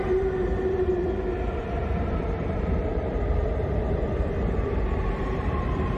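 Seoul Subway Line 4 electric train, trainset 4014, running along the platform over a steady rumble of wheels, its traction motors whining in several tones that fall slowly in pitch as it slows into the station.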